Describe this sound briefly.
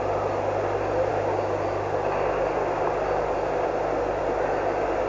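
Steady crowd noise in a large gymnastics arena, an even wash without distinct claps or voices.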